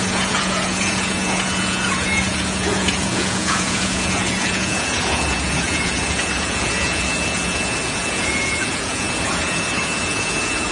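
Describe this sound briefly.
Steady machinery noise of an automated assembly floor with industrial robot cells.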